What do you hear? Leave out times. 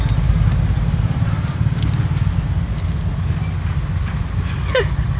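Outdoor ambience: a steady low rumble and a steady high-pitched insect drone.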